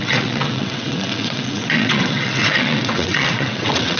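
Irregular metal clanks and knocks of hand tools working on the Subaru Robin engine as it is bolted into the go-kart frame, over a steady low hum.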